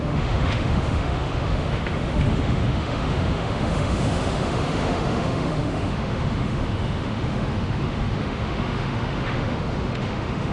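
Ocean surf breaking and washing over a pebble beach, mixed with wind buffeting the microphone: a steady, loud rush, heaviest in the low end, with a few faint clicks.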